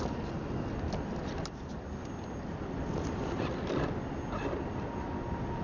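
Axial SCX10 Honcho RC rock crawler with an Axial 55-turn brushed motor, creeping over rocks. Its tyres and chassis knock and click against the stone a few times, the loudest knock about four seconds in, over a steady hiss.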